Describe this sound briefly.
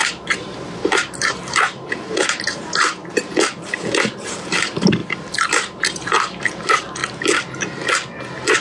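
Frozen passion fruit pulp and seeds being bitten and chewed.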